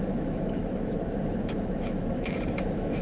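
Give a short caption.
Steady low rumble of a parked car running, heard from inside the cabin, with a few faint crunches of coated peas being chewed.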